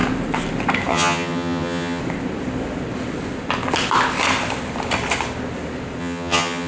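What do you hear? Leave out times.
Small plastic toys being handled: a few scattered light clicks and taps as tiny figures are picked out of a plastic tub and set down on a hard tabletop.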